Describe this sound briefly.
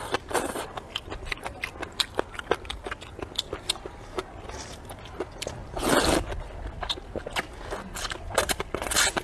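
Close-up eating sounds: wet chewing and crunching in quick, irregular clicks.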